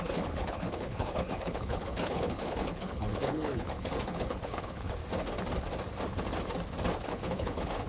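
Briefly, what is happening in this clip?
Heavy rain falling steadily, a dense pattering of drops over a low, steady rumble.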